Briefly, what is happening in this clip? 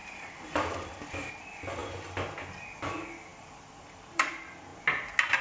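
A pot and utensil clattering: scattered sharp clinks and knocks, about a dozen in all, as dry noodles go into a pot of boiled water.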